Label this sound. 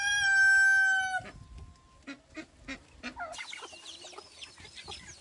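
chicken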